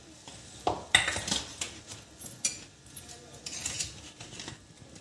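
Scattered light clicks and clinks of kitchen utensils and cookware being handled, with a few sharp knocks spaced irregularly.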